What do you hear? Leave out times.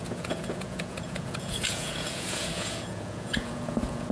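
Light rustling and small ticks as cake flour and matcha powder go into a glass bowl of batter.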